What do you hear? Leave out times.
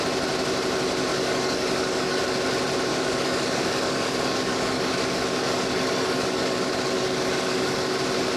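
A Daewoo diesel railcar train arriving, its engines giving a steady, loud hum.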